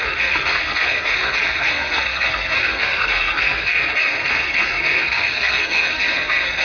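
G-gauge model train running along garden railway track, heard from a camera riding on the train: a steady rolling hiss with light wheel clicks about three times a second.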